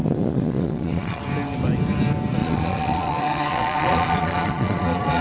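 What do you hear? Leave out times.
Large-scale radio-controlled F-82 Twin Mustang model's two propeller engines running in flight, the engine note shifting in pitch as the model passes and turns.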